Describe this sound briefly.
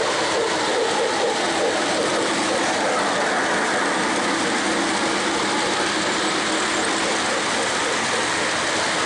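O-gauge model freight train running on three-rail track with a steady rolling clatter of wheels.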